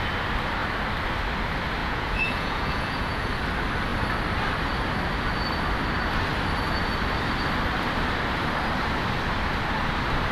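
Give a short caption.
Steady outdoor city street noise, mostly a continuous low rumble of road traffic.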